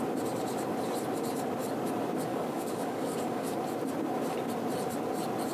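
A writing implement scratching steadily across a surface, continuous and fairly quiet.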